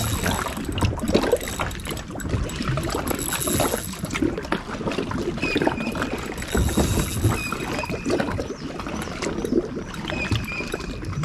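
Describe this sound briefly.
Pedal kayak moving through water, the water splashing and lapping against the hull, with irregular knocks and a few short high chirps.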